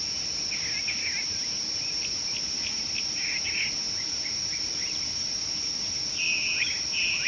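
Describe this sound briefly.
Steady high-pitched drone of insects.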